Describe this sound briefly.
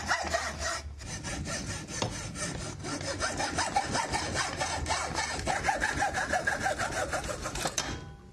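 Hand hacksaw cutting through a small wooden block in rhythmic back-and-forth strokes.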